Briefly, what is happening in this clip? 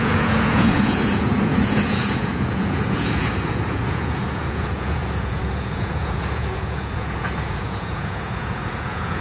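Freight train of tank cars rolling past.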